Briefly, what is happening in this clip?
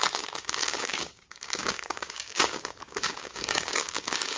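Glossy slime being kneaded and stretched by hand.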